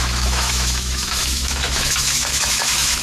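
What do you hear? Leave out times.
Zip-top plastic bag of bait fish crinkling as salt is poured in to brine them, with scattered small clicks and ticks.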